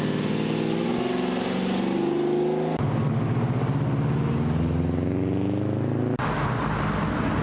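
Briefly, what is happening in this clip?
Modified cars accelerating hard one after another, engines revving up and dropping at each gear change.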